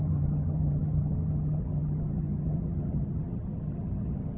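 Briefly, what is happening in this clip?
Truck driving along a paved road, heard from inside the cab: a steady low rumble of engine and tyre noise with a faint engine hum that drifts slightly in pitch.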